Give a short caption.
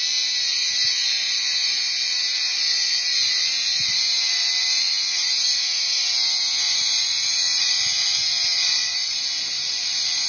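Homemade mini grinder, a 12 V DC motor spinning a small cutting disc, grinding through a hardened concrete nail: a steady high-pitched whine with abrasive grinding hiss.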